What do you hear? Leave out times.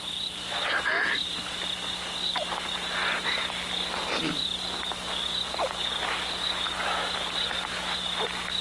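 Night chorus of crickets chirping: a steady, high, finely pulsing trill.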